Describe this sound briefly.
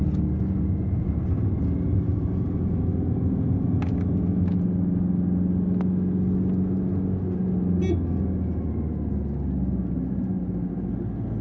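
Steady engine and road noise of a car in slow city traffic, heard from inside the cabin, with a few faint clicks.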